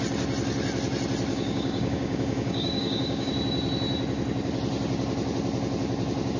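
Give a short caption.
A steady mechanical hum of a running motor.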